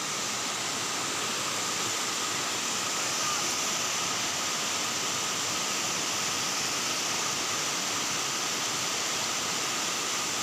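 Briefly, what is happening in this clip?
River water rushing steadily over a low rocky cascade, an even, unbroken noise, with a faint steady high whine over it.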